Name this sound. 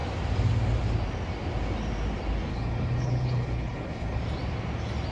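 level crossing bell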